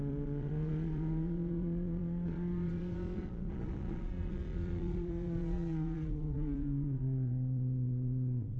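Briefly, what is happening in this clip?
Honda H22A Euro-R 2.2-litre VTEC four-cylinder engine, breathing through a 4-2-1 header and 3-inch piping, heard from inside the car's cabin as it is driven. Its pitch rises and falls with the throttle.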